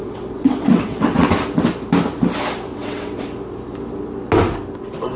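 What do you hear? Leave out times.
Light knocks, taps and scrapes of a plastic scoop against a plastic tub and bowl while protein powder is scooped and weighed.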